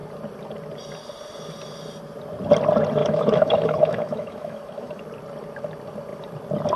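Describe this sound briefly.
Scuba diver breathing through a regulator underwater: a short hiss of inhalation.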